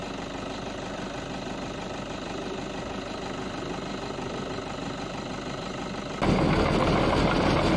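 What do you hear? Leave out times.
An engine idling steadily.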